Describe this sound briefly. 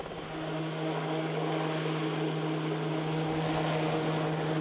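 Piasecki X-49A compound helicopter running and flying.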